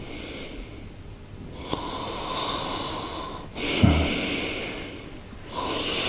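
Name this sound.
breathing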